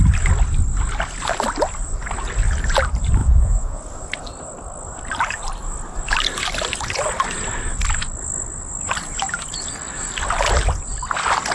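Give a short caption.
Shallow water sloshing and splashing irregularly as a person wades through a muddy dam edge, feet stirring the silty bottom. A steady high-pitched whine runs underneath.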